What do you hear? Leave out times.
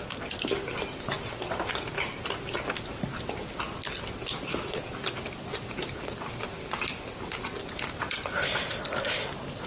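Close-miked eating: irregular chewing and crunching of food, with scattered sharp clicks as chopsticks pick at the dishes.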